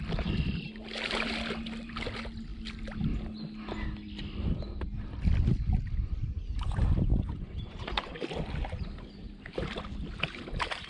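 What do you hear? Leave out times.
Hooked smallmouth bass splashing and thrashing at the surface as it is played and reeled toward the boat, with irregular splashes, knocks and handling noises.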